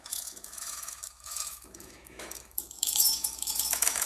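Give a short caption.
Coffee beans poured from a stainless steel jug into a metal grinder dosing cup on a scale: a rattle of beans clattering on metal.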